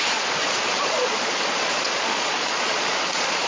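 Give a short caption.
Steady rush of a stream running over rocks.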